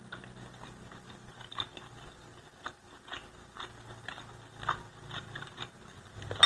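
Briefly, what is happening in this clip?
Close-up chewing and biting of pork Bicol Express with rice, a steady run of small mouth clicks with a few louder ones along the way.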